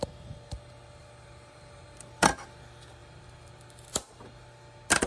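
Handling knocks and clicks as a phone is set down and a printed part is worked off a flexible magnetic 3D-printer build plate. There are small clicks early on, then loud, sharp knocks about two and a half, four and five seconds in, over a low steady hum.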